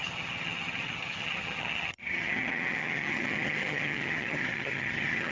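Mitsubishi L300 pickup engine idling steadily. It cuts out for a split second about two seconds in and resumes a little louder.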